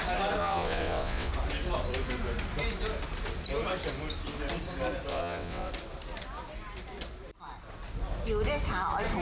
Railway platforms, Train traveling through, Station broadcasting, Sony PCM D50 + Soundman OKM II
桃園縣, 中華民國